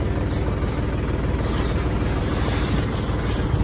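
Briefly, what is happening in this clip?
Tractor diesel engine idling steadily.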